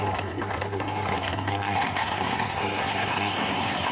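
HBM 250x550 Profi Vario metal lathe running at low spindle speed with a steady hum and a few light clicks. From about halfway its motor whine rises in pitch as the variable-speed dial is turned up, levelling off near the end.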